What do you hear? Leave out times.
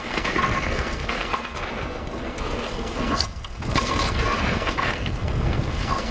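Mountain bike descending a rocky, gravelly trail: tyres crunching over stones, with the bike rattling and knocking over bumps and wind buffeting the microphone as a steady low rumble.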